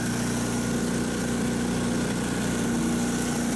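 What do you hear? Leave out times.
Karakat all-terrain vehicle's engine running steadily, a constant hum that holds the same pitch throughout.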